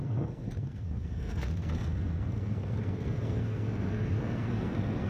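Wind buffeting the microphone over a steady low rumble of a vehicle moving along a road.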